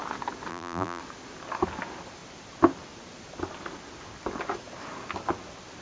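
Slow, irregular footsteps crunching on loose stone and rubble inside a narrow rock passage. One step, a little past two and a half seconds in, is sharper and louder than the rest.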